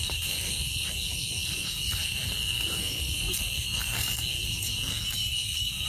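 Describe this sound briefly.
A steady, high-pitched chorus of night crickets, an unbroken trill with fainter pulsing higher up. A low rumble and a few faint clicks sit underneath.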